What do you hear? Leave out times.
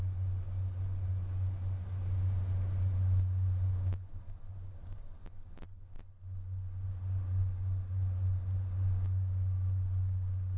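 Passenger train running at speed, heard from inside the carriage as a steady low rumble.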